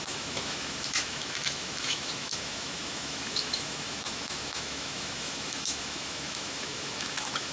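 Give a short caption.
Fingernails and small plastic cosmetic containers, a glitter jar and a lipstick tube, clicking and tapping as they are handled: scattered sharp clicks in small clusters over a quiet room.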